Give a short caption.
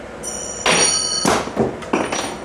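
A series of sharp knocks and glassy clinks at irregular intervals.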